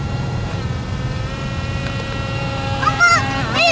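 Electric radio-controlled model airplane's motor and propeller whining in flight, a steady insect-like buzz that dips slightly in pitch about a second in. A voice calls out loudly near the end.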